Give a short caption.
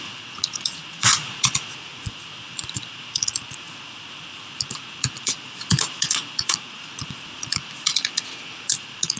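Typing on a computer keyboard: irregular key clicks in short runs.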